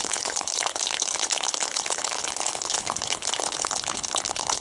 Kuktiškės, Lithuania, water dripping
sunny day, snow is melting on the roof, water dripping on the ground